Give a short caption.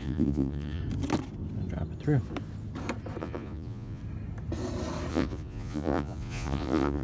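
Hard plastic clicking, knocking and scraping as a small door-panel tweeter in its plastic housing is worked loose and pulled out of its mount in the BMW E46 door trim, with a handful of sharp clicks spread through.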